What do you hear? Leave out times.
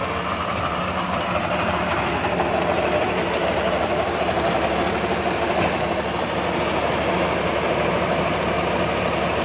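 John Deere 5075E 4x4 tractor's three-cylinder diesel engine running under load, driving a rotary tiller through the soil.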